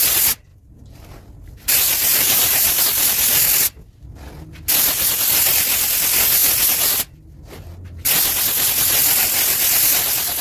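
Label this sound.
spray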